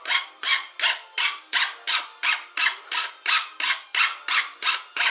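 Hand file rasping against the cut end of a white PVC central-vacuum pipe in quick, even strokes, about three a second, worked around the outer edge to deburr it and put a slight chamfer on the end.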